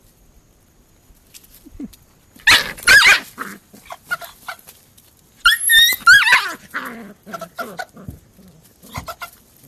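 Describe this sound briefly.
A puppy yelping and barking in short, high-pitched outbursts.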